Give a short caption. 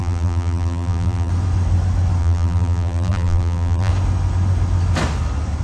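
Brill interurban car 120 moving slowly with a coupled Whitcomb diesel locomotive: a steady low drone.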